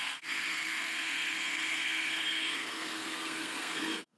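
Electric food processor running steadily, puréeing cooked pumpkin: a loud, even motor noise that drops out for a moment about half a second in and stops suddenly about four seconds in.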